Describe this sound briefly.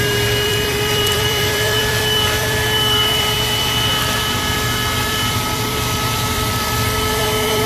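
Voroly 12 V handheld car vacuum cleaner switched on.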